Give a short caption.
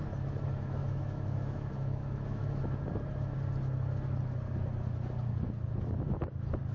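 Off-road vehicle's engine running steadily at low speed on a rough dirt track.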